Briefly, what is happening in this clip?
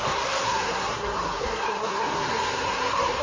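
Onboard sound of a racing quadcopter's 2206 1950KV brushless motors spinning 6030 propellers.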